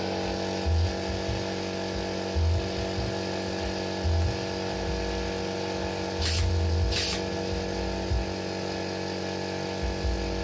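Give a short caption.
Air compressor motor running steadily throughout, with a pneumatic nail gun firing four sharp shots.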